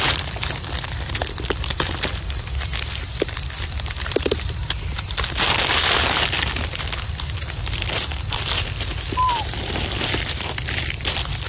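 Crinkling and rustling with scattered clicks, over a steady thin high tone and a low rumble. There is a louder stretch of rustling about five and a half seconds in and a single short chirp about nine and a half seconds in.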